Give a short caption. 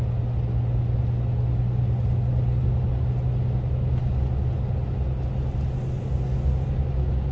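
Lorry engine and road noise droning low and steady inside the cab at motorway speed.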